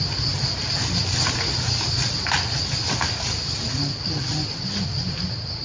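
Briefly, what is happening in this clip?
Steady chorus of insects buzzing on two high pitches.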